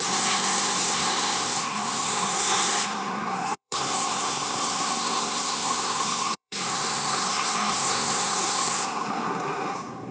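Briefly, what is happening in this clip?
Airbrush spraying body paint.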